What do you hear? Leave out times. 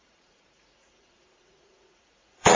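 PCP air rifle being test-fired.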